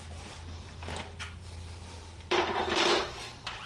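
Mountain bike's rear thru-axle being loosened and pulled out of the hub: a few light clicks, then two sharp metal clacks about half a second apart, and a short rising squeak near the end.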